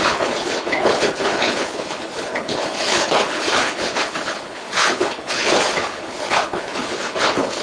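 Vinyl sheet flooring being worked by hand into the edge along the wall: scattered scrapes, rustles and small clicks, with one sharper click about three seconds in.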